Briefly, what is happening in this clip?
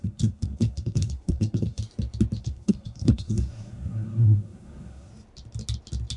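Fingertips and nails tapping quickly on a paper-covered tabletop, in three flurries of rapid taps with short pauses between them.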